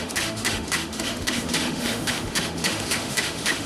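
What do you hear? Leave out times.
Hand trigger spray bottle spritzing racks of ribs on the smoker grate.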